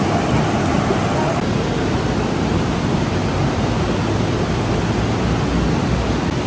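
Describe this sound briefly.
River water rushing steadily over rocks: a constant, even rush of flowing water.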